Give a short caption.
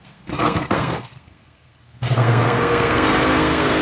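Tailor's scissors cutting through blouse fabric on a wooden table, the blades rasping through the cloth.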